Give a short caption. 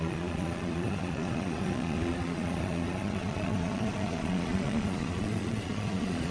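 Sydney Trains double-deck electric train moving along the platform: a steady electric hum with low tones over the rumble of the wheels.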